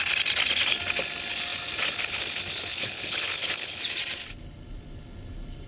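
A hissing, crackling noise, strongest in the high range, that cuts off suddenly about four and a half seconds in.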